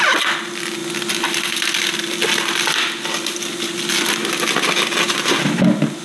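Plastic wrap crinkling and a foam meat tray being handled as ground beef is pulled out into a plastic bowl: a run of crackles and soft clicks. A steady hum runs underneath.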